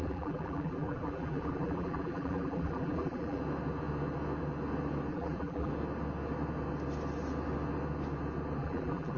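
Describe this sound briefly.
Jet airliner cabin noise in flight: a steady, unchanging drone of engines and rushing air heard from inside the cabin, with a few steady low hums running through it.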